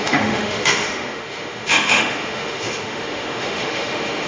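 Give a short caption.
Vegetable masher knocking and scraping in a steel kadhai as boiled vegetables are mashed for pav bhaji.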